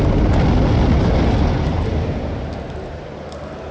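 A deep rumbling noise, loud for about two seconds and then fading away.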